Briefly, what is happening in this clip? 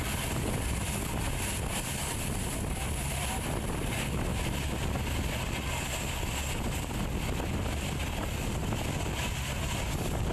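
Moving passenger train heard from an open coach window.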